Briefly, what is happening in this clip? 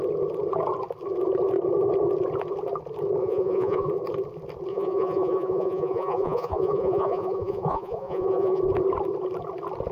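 Muffled underwater noise from a camera submerged in the sea.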